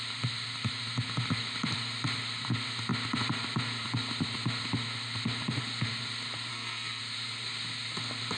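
Stylus tapping and clicking on a touchscreen during handwriting: a quick, irregular run of sharp ticks that stops about six seconds in, with a few fainter taps near the end. Underneath is a steady low hum.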